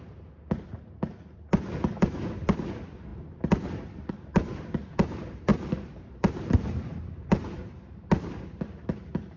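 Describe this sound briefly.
Aerial fireworks going off in a rapid series of sharp bangs.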